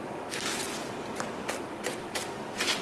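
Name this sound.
plastic wrap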